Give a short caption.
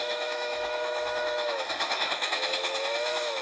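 Steam locomotive whistle of Grand Trunk Western 4-8-4 No. 6325 sounding the grade-crossing signal, long, long, short, long, several notes at once, over the steady noise of the approaching train. It is heard played back through a laptop speaker.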